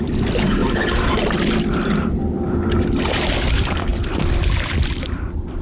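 Hooked striped bass thrashing and splashing at the water's surface close to the bank as it fights the line, in two spells of splashing.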